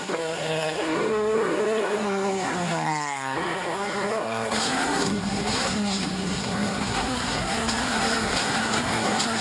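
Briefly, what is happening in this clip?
Rallycross car engine racing on a dirt track, revving up and down through gear changes.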